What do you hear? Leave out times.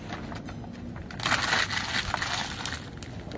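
Plastic packet crinkling as it is handled and emptied into a small bowl, in two bouts of rustling.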